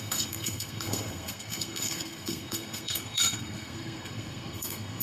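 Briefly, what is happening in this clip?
A spoon stirring and clinking against a pot while wet pickled vegetables are mixed, with scattered sharp clicks and scrapes.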